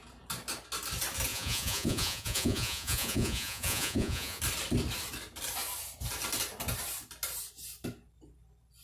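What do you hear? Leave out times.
Cleaning rod with a bore brush pumped up and down inside the water-filled barrel of a Traditions black-powder muzzleloader, scrubbing out powder fouling.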